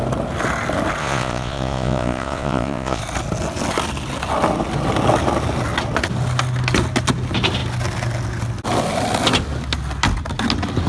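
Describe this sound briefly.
Skateboard wheels rolling over concrete, with many sharp clacks from tail pops, board slaps and landings.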